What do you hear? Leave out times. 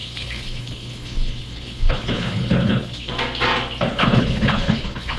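Water running from a kitchen tap into the sink.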